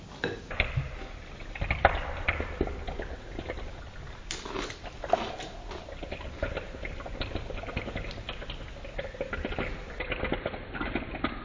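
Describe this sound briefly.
Milk pouring into a bowl of cornflakes, splashing and crackling over the dry flakes.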